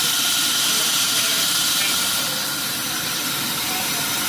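Rice-crisp cereal extrusion line running steadily: a constant mechanical drone with hiss and a steady high-pitched whine.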